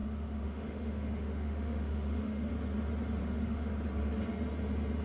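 Engine of the hydraulic power unit for a Roddie R8 pipe-bursting machine, running steadily at a constant pitch and growing slightly louder.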